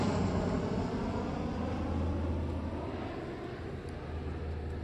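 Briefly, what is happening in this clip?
C-130 Hercules four-engine turboprop flying past.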